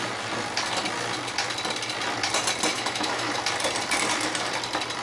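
Bicycle drivetrain turning by hand in a work stand: the chain running over an 11-42 mountain-bike cassette and through a Shimano XT long-cage rear derailleur, with sharp clicks as it shifts up across the cogs.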